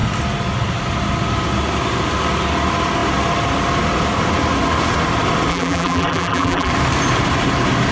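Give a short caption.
Steady road-traffic rumble of passing vehicles.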